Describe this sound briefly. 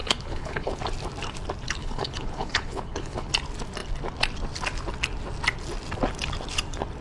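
Close-miked chewing of sea snail meat, with many small wet clicks and smacks of the mouth.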